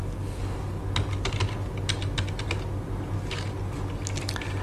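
Computer keyboard keystrokes, irregular clicks singly and in small clusters, as a password is typed at a terminal login prompt, over a low steady hum.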